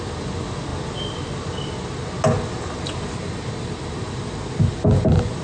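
A spoon stirring sauce simmering in a stainless steel pan over a faint steady hiss, with one sharp knock about two seconds in and a few dull thumps of the spoon against the pan near the end.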